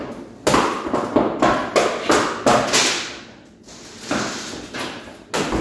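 Swisstrax plastic garage floor tiles being snapped together on the garage floor, a quick series of sharp clicks and knocks, then a few more after a short pause. A steady low hum comes in near the end.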